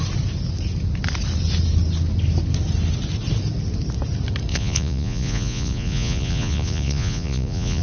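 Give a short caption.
Hand pruning shears snipping sweet potato vine tops among rustling leaves.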